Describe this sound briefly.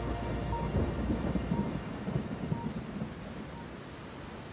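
Thunderstorm.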